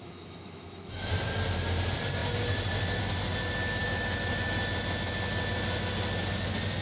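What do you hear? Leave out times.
Korail diesel locomotive hauling a Saemaeul train as it pulls away.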